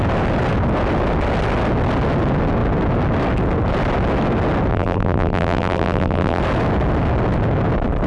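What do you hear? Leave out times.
Loud, steady wind noise buffeting the microphone of a bicycle-mounted camera on a road bike riding at race speed.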